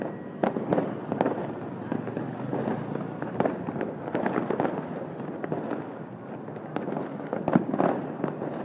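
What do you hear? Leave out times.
Fireworks going off in a dense, irregular series of bangs and crackles, with a few louder bangs.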